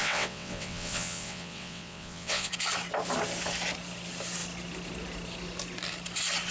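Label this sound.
page turning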